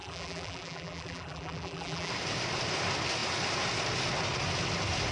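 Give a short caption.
Torrential rain and wind hitting a car's windshield and roof, heard from inside the cabin.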